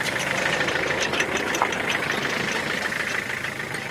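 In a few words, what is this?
pickup truck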